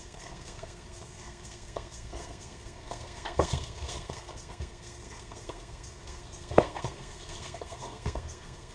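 A small hand-held heat iron rubbing and sliding over laminating film on a foam model-aircraft wing, a soft scratchy rustle. Two sharper knocks come about three and a half seconds in and again about six and a half seconds in.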